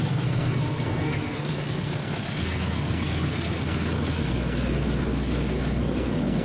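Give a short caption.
Diesel-hauled train passing close by, a steady rushing rumble.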